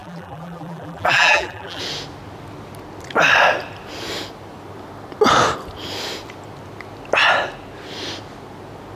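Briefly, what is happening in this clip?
A man's forceful breathing while curling dumbbells.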